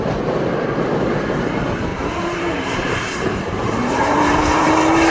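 Sports car drifting on a wet race track: its engine note rises twice over a loud, steady rush of tyre and road noise.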